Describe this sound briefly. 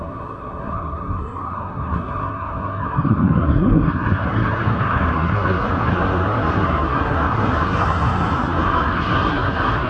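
A 16-car Shinkansen bullet train running past on an elevated viaduct.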